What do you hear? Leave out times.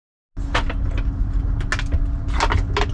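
Belongings being handled and moved.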